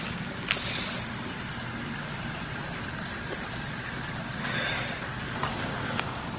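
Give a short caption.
Insects calling steadily in one high, even tone.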